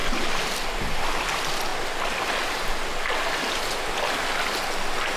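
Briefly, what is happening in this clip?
Bare legs wading through a shallow river, water splashing and sloshing with each step.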